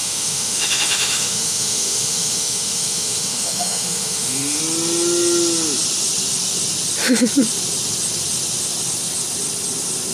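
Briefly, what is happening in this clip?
Goats bleating now and then, about half a dozen separate calls.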